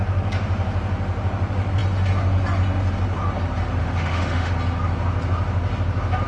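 Small tandem asphalt road roller's diesel engine running steadily with a low, pulsing hum, with a few faint clicks and scrapes over it.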